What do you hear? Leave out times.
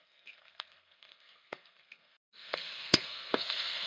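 Sliced onions sizzling in hot oil in a metal kadai, with many small crackles.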